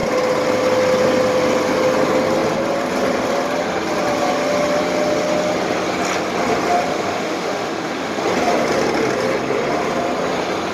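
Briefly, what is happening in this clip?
Vermeer stump grinder running hard with its cutter wheel grinding into a stump. The engine note sags and recovers several times as the wheel bites into the wood under load, over a continuous chipping roar.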